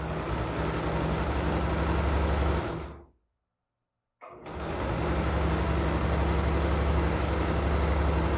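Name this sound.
sewing machine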